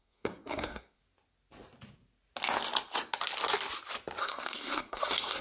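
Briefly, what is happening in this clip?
Slime being pressed and squeezed by hand in a plastic tub: a couple of short squishes.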